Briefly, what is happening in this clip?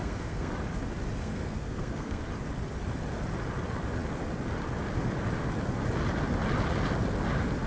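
Wind rushing over the microphone of a camera on a moving vehicle, over a steady low road and engine rumble.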